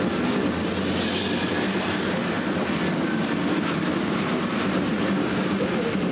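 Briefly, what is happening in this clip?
San Francisco cable car running along its track with a steady low rumble, broken by high-pitched metal-on-metal squeals.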